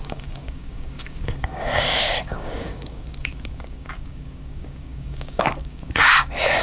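Close-miked eating and drinking sounds: chewing and sipping lassi from a clay cup, with one sharp click and a loud breathy burst near the end.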